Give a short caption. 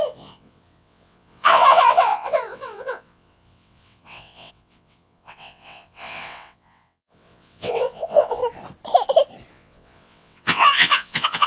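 Kitten crying loudly in repeated bouts of wavering mews, with quieter gaps between them: a hungry kitten crying as it tries to nurse.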